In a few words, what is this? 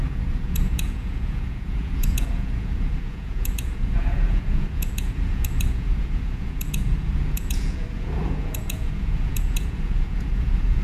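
computer mouse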